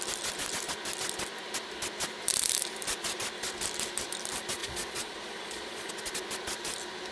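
Aerosol spray-paint can being shaken, its mixing ball rattling in rapid, even clicks, with a short hiss about two and a half seconds in.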